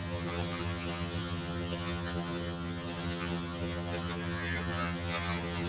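Steady outdoor background noise: an even rushing hiss with a low, constant hum underneath, and no distinct splash or other event.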